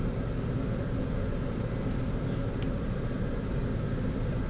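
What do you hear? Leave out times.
Fendt 412 tractor engine running steadily, heard from inside the cab while working grass silage in a clamp.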